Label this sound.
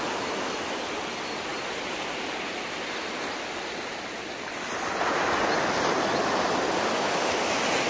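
ocean waves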